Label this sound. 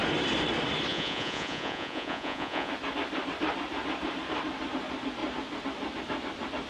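train wagons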